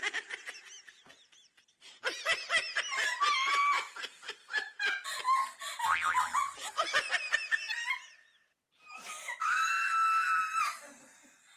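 A woman laughing hysterically in long runs of rapid breathy bursts, with a high squeal held for over a second about nine seconds in.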